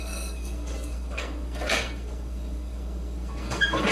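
A few metallic clanks and clicks from a hydraulic floor jack being worked under the front of a riding lawn mower: one knock about two seconds in, then a quick run of clicks with a brief metallic ring near the end.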